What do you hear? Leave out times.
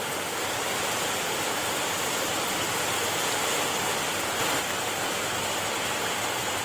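Steady rain falling, an even hiss of rainfall on the ground, roofs and foliage.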